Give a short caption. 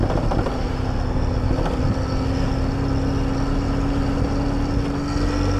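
Motorcycle being tow-started in gear behind a car: a steady rumble of engine and road noise.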